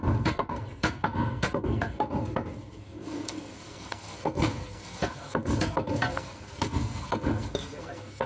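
Butcher's cleaver chopping mutton on a round wooden chopping block: a quick run of sharp knocks, about three a second, a short pause a little after two seconds in while the meat is held and turned, then chopping again.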